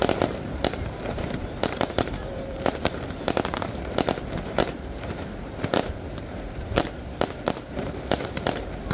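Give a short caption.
Fireworks display.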